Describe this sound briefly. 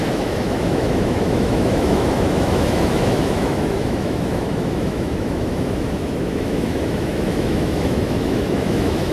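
Ocean surf: a steady low wash of breaking waves that swells and eases, with a few brief hissing breaks of foam.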